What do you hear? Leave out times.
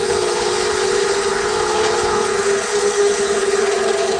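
ZMR250 mini quadcopter's Sunnysky 2204 brushless motors and propellers whining in flight. Several close pitches glide up and down together with the throttle, over a steady hiss of wind and prop wash.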